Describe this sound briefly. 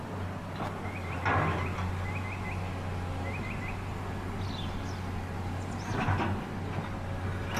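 Radio-controlled Kabolite hydraulic excavator working a gravel pile: a steady low hum from its hydraulic pump, broken by about five sharp clatters of stones as the bucket digs.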